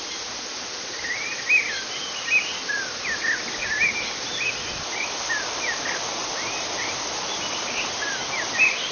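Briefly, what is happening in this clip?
Many short bird chirps, scattered and irregular, over a steady rushing hiss of flowing stream water.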